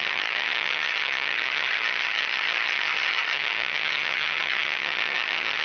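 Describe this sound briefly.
Loud, steady drone of propeller aircraft engines.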